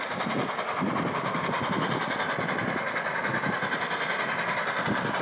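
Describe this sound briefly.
A steam-hauled passenger train passes.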